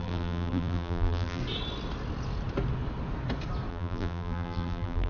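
Road and traffic noise with heavy wind rumble on the microphone, with a few short clicks and a brief high tone about one and a half seconds in.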